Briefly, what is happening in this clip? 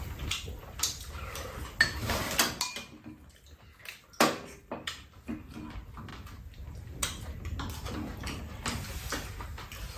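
Eating at a table: spoons and chopsticks clinking and scraping against bowls, a pot and a metal tray in irregular clicks, with chewing between them.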